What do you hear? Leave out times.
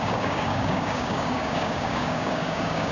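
Liebherr R974B crawler excavator's diesel engine running steadily under load as its bucket digs into broken rock.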